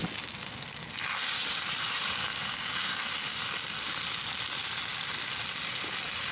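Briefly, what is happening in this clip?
Skate wings frying in oil in a pan over a campfire.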